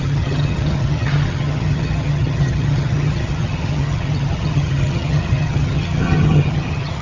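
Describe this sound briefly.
Outdoor ambience dominated by a steady low rumble.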